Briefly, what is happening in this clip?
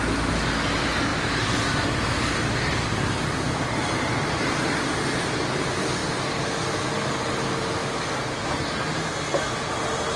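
Heavy mixed road traffic driving past close by.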